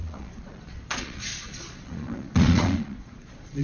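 A thrown aikido partner landing on the tatami mat in a breakfall: one heavy thud about two and a half seconds in.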